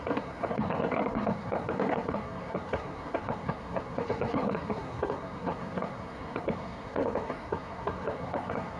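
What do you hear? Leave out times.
Fireworks show: aerial shells bursting in rapid clusters of sharp pops and crackles, with a few louder single bangs standing out.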